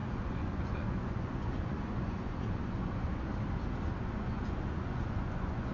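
Steady cabin noise of an airliner in flight: the low, even roar of the jet engines and rushing air, heard from a passenger seat inside the cabin.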